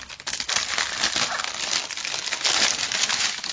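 Thin plastic packaging crinkling in irregular bursts as a strip of sealed bags of diamond-painting drills is slid out of its clear plastic sleeve and handled.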